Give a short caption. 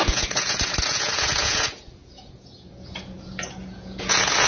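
Electric arc welding of a steel strip onto a steel compressor tank.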